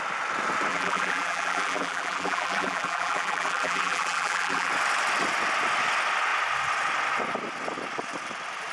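Tractor engine running steadily under load as it tows a fishing boat on its trailer up the beach.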